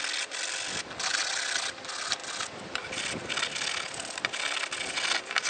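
Sandpaper rubbed by hand over flat steel bench hardware in repeated back-and-forth strokes, a dry scratchy hiss. The sanding takes off rust pitting and corrosion before a rust-converting primer.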